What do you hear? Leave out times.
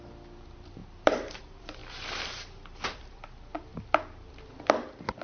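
Metal lid of a gallon paint can being pried open at the rim: a string of sharp, separate clicks and knocks.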